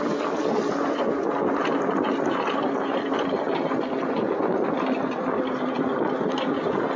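Wind rushing over the microphone with tyre noise from a moving electric bike: a steady rush flecked with light crackles over a faint steady hum.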